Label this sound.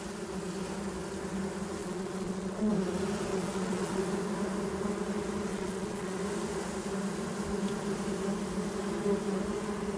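honey bees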